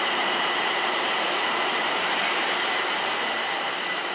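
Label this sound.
light rail train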